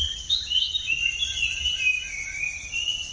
Jungle ambience. Nagarhole Wildlife Sanctuary.
I recorded this sound at the Nagarhole Tiger Reserve in Karnataka, India. The sound is recorded on my iPhone 12 Pro using the Dolby On app. There are unfortunately some minor unwanted sounds in the recording caused by things like someone moving in their seat. But it’s a nice ambient recording to use if you are able to edit around it. The recording was done at 7:30am.
exterior, Jungle, insects, wildlife, crickets, field-recording, ambience, birds, chirping, forest